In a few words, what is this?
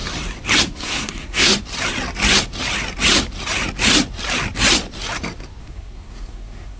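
hand saw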